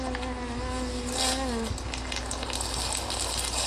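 Crunchy slime being pressed and squeezed by fingers, a dense fine crackling that starts about one and a half seconds in. Before it, a steady droning note that dips in pitch and stops.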